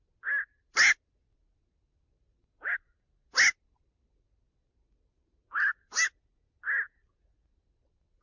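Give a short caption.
Black-crowned night herons calling to the flock.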